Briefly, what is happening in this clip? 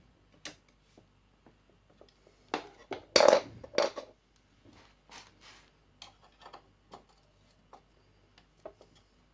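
Scattered metal clicks, taps and clinks as a Shimano XT crankset is handled and fitted onto a bottom bracket.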